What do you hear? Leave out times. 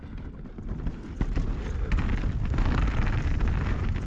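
2023 Norco Fluid mountain bike descending a dirt singletrack on a rider-mounted camera: Maxxis Assegai tyres rolling over loose dirt and the bike knocking and rattling over bumps, with wind buffeting the microphone.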